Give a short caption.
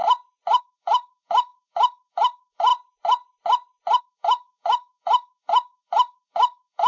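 White-breasted waterhen (kareo padi) calls played through a small speaker as a lure.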